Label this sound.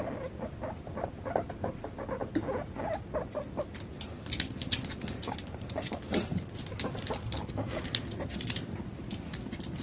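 guinea pig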